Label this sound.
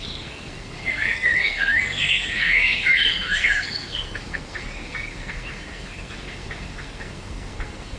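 bird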